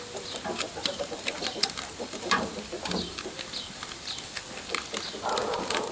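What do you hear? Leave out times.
Steel barbecue tongs clicking and scraping against a charcoal grill's grate and the hot dogs as they are turned over the coals, in scattered sharp clicks.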